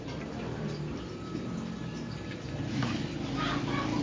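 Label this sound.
spoon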